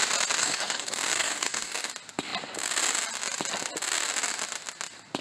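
Consumer fireworks shooting up trailing sparks: a continuous hissing crackle that swells and eases in waves, with a few sharp pops.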